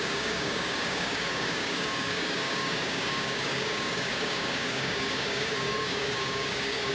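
Manitou telehandler running hard while its brush bucket sweeps wet concrete, a loud steady mix of engine and brush noise. A faint short beep repeats at even spacing.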